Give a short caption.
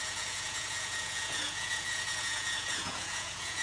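Hurricane Spin Scrubber's cordless motor and gearbox running with a steady high whine and gear rattle while its spinning brush head scrubs a ceramic sink; the whine wavers slightly in pitch and level as the brush works.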